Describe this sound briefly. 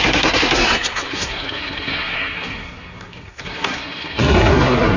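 Gunfire.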